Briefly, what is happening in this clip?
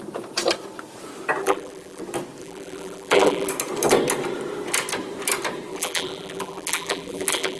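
Ratchet wrench clicking as it turns a piano tuning pin, winding the new steel string's coil onto the pin to bring the wire up toward tension.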